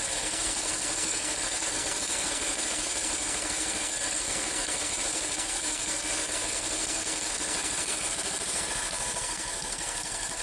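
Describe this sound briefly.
Norton Big 4 596cc single-cylinder side-valve engine of a Trusty Steed tractor idling steadily.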